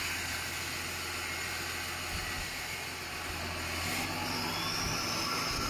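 John Deere tractor engine running steadily as the tractor drives over a silage pit, rolling and packing the cut grass. Partway through the engine note shifts and a thin high whine rises slightly until near the end.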